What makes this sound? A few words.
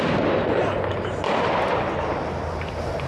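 fireworks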